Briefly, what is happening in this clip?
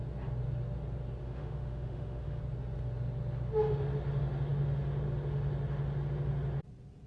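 Dredging crane barge's engine and winches running with a steady low drone as the clamshell grab bucket is hoisted.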